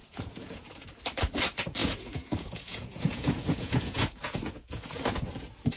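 Large cardboard parcel being worked open by hand: irregular scraping, crackling and knocking of cardboard and packing tape, loudest about one and a half seconds in.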